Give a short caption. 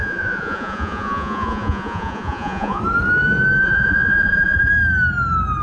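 Emergency vehicle siren wailing in three slow cycles. Each rises quickly.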